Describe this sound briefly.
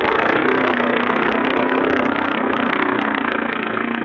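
ATV engines revving hard under load while spinning through deep mud, the engine note rising and falling.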